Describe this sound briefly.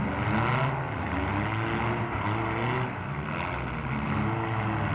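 Engines of several demolition derby cars revving hard and overlapping, their pitch rising and falling as they accelerate and back off.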